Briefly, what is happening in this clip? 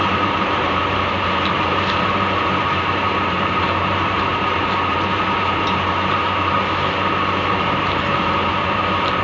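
Steady mechanical hum, even and unchanging.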